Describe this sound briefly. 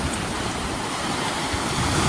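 Lake waves washing onto a sandy shore, with wind on the microphone.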